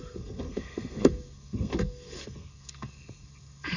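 Small clicks and taps of an 8 mm metal bolt and socket being handled as the bolt is unscrewed by hand from a car's rear-deck speaker mount, the sharpest tap about a second in. A faint low hum runs underneath in the second half.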